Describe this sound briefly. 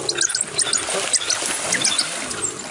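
Spotted hyenas splashing through shallow water as they chase an antelope, with animal calls.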